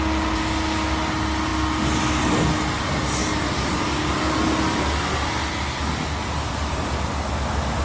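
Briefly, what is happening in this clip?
Terex/Yanmar TC125 crawler excavator running and tracking across concrete: a steady diesel engine hum with a constant high whine over it, and a few short knocks and clanks along the way.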